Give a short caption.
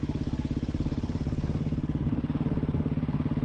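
Off-road vehicle engine running steadily while riding a rough trail.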